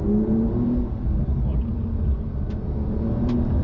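Porsche 911 GTS (992) twin-turbo 3.0-litre flat-six pulling hard in Sport mode with its automatic gearbox in D, engine pitch climbing, dropping away about a second in and climbing again near the end, over a steady road rumble.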